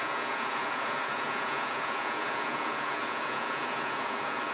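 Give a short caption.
Loud, steady hiss of a Primus MFS multi-fuel backpacking stove burning propane, its valve being opened up toward full.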